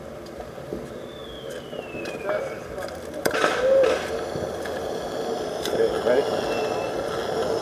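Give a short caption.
Fireworks launching close by.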